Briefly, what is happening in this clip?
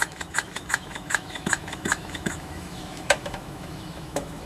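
Hand-squeezed vacuum pump clicking in quick, even strokes, in three runs separated by pauses, as it pumps the air out of a sealed glass jar.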